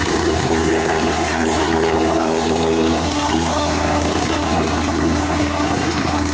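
Air ambulance helicopter flying low overhead, its rotor and turbine engines making a loud, steady drone.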